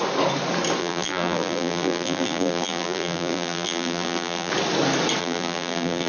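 Pieces of fried taro dropped one at a time into a pan of frying masala, with a steady sizzle and a scatter of soft clicks and knocks as they land against the pan.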